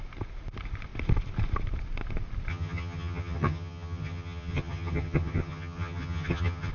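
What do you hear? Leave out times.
Mountain bike riding over a dirt singletrack: a steady low rumble of tyres on the trail, with frequent clicks, knocks and rattles from the bike over bumps.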